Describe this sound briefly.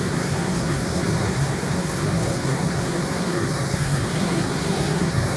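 Paint spray booth ventilation running during spray painting: a steady rush of air with a constant low motor hum.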